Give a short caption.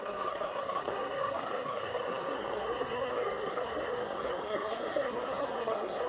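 Remote-control dump truck with a steady diesel-truck engine sound.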